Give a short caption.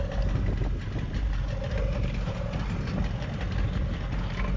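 Steady low rumble aboard a small fibreglass boat at sea.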